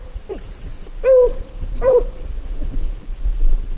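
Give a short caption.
A dog barking on a rabbit chase.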